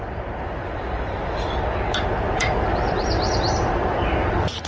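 Outdoor ambience: a low rushing background that slowly grows louder and drops away near the end, with a few light clicks of handling at the telescope and a small bird chirping a quick run of notes about three seconds in.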